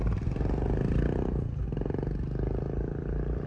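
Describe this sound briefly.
A car driving over a rough concrete road, heard from inside the cabin: a steady low rumble of road and engine.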